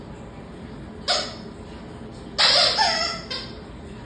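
A dog's squeaky plush toy, a sloth in a teacup, squeaking as a borzoi bites down on it: a short squeak a little over a second in, then a longer, louder squeak that bends in pitch, and a brief one just after it.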